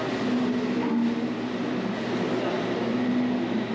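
Steady, loud background din of a busy café interior: a continuous rumbling noise with indistinct voices blurred into it.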